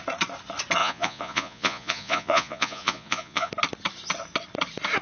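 Men laughing hard in rapid bursts, stopping abruptly at the end.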